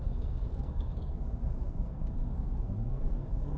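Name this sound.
car engine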